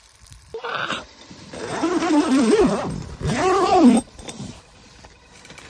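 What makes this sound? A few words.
human groan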